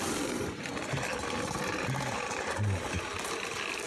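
Electric hoverboard kart running on rough asphalt: the whirr of its small electric motors mixed with the gritty rolling noise of its wheels, with scattered clicks. A brief low sound about three seconds in.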